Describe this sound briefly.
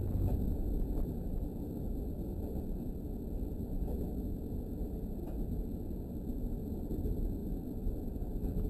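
KiHa 40 diesel railcar heard from its cab while running along the track.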